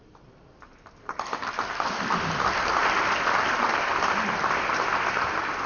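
Audience applauding. It starts with a few scattered claps about half a second in and quickly fills out into steady, full applause.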